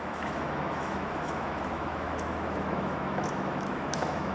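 Steady background hum and hiss, with a few faint light clicks.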